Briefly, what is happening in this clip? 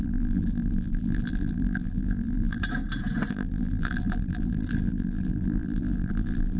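BMW E46 Compact rally car's engine pulling hard on a gravel stage, heard from inside the car.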